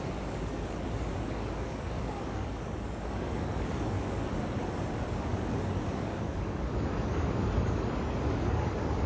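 Waterfall and torrent rushing through a narrow rock gorge: a steady, dense rush of water with no let-up.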